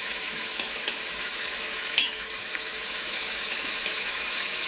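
Chicken drumsticks sizzling in hot oil as they brown in a stainless steel Instant Pot inner pot, stirred with a wooden spoon. A steady hiss, with a few light clicks and one sharp knock about two seconds in.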